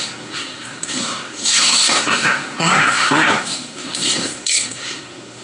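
Two dogs, a Bernese Mountain Dog and a smaller dog, play-wrestling, with huffing breaths and small play noises. The sounds come in bursts, loudest about two and three seconds in.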